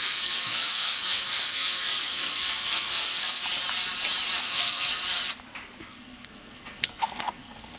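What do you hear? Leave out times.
LEGO Mindstorms electric motor and plastic gear train whirring steadily.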